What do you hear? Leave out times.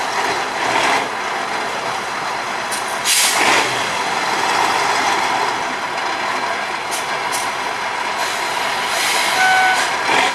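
Tatra 813 8x8 truck's diesel engine running steadily as the truck crawls at low speed.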